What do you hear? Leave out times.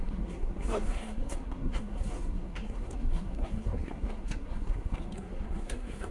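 Close-up chewing of a mouthful of rice and mashed okra bharta, with many small wet mouth clicks and smacks.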